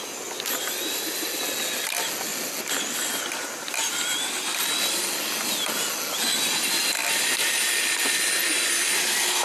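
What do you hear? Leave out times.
Radio-controlled monster truck's electric motor and drivetrain whining as it drives about.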